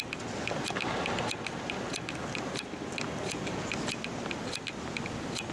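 Sharp clicks repeating about every two-thirds of a second, with fainter clicks in between, over a steady background hum.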